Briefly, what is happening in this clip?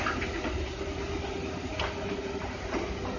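Heavy engine of a wheeled military amphibious bridging vehicle running under load, with a steady low drone and scattered metallic clanks and rattles.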